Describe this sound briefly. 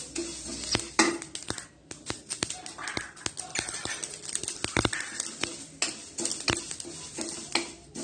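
Wooden spatula stirring sesame seeds as they dry-roast in a pan without oil, a steady run of irregular scraping, rattling clicks against the pan.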